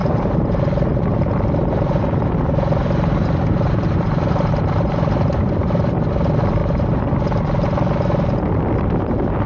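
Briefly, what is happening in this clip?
A steady mechanical hum at a constant pitch, like an engine or motor running without change.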